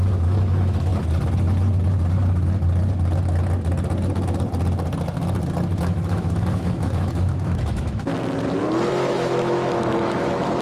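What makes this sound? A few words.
race car engine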